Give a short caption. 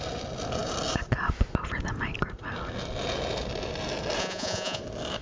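Whispering close to a furry-windscreen microphone.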